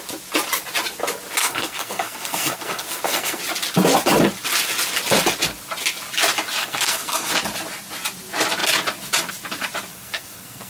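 Cardboard and paper packaging being handled: small boxes opened and their contents pulled out, with irregular rustles and scrapes and one louder knock about four seconds in.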